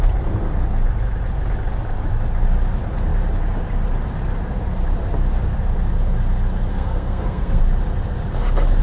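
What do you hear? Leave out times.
Safari vehicle's engine running at low revs, a steady low rumble.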